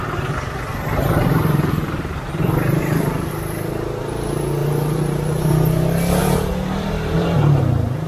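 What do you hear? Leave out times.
Motorcycle engine running at low speed in slow traffic, its pitch rising and falling with the throttle.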